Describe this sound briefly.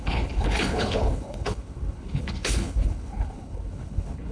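Close handling noises.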